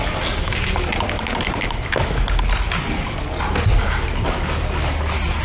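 Backgammon dice rattled in a cup and thrown onto a wooden board: a quick run of clicks a little over a second in, then a louder knock as the dice land. A few lighter clicks follow from checkers being handled.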